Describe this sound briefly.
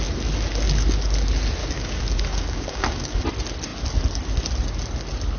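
Light crackling and sizzling of cooking over a charcoal grill, an egg frying in butter in a pan over the glowing coals, with many small scattered ticks and a low steady rumble underneath.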